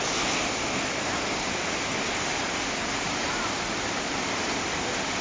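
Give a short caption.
River standing wave's whitewater rushing and churning steadily, loud and close.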